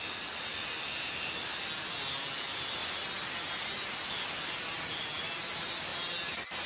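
Small angle grinder running with its disc held against a rod in a vise: a steady grinding hiss as it takes a millimetre or two off, broken briefly near the end.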